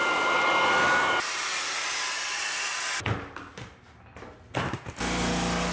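Floor sanders running in quick cuts: the first with a steady high whine, later a drum floor sander with a low hum. Between them come a few knocks and scrapes as a strip is pulled up along the wall. The sound cuts off suddenly about a second before the end.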